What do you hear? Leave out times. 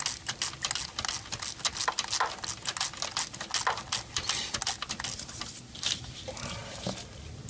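Hand ratchet clicking in quick runs as it turns a socket on a spark plug in the 2001 Ford Expedition's 4.6L V8, working the plug out of the aluminum head by hand.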